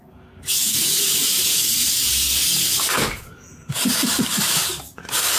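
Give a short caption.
WLToys K969 mini RC drift car driving and drifting in bursts of throttle.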